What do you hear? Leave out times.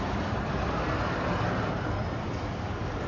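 Slow-moving road traffic of cars and vans: a steady low engine rumble with tyre noise as vehicles roll past.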